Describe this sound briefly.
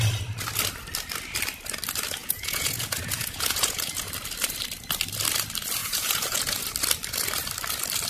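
Crinkly plastic snack packet being handled and pulled open by hand, crackling throughout with a few sharper snaps.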